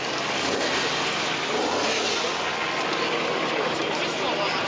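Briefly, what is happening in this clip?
Crowd applauding and cheering over the steady low running of a supercharged, cammed 6.8-litre V8 in a Holden GTO coupe moving at low speed.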